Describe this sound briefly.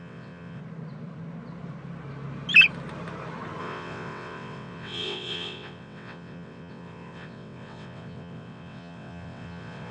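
Steady low rumble of distant traffic.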